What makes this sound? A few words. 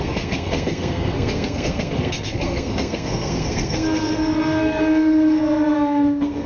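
train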